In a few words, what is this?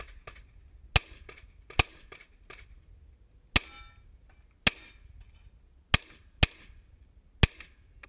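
pistol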